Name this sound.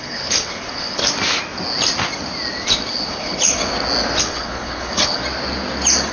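marmoset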